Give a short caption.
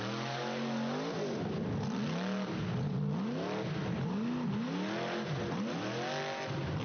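Rock bouncer buggy engines revving hard in repeated bursts.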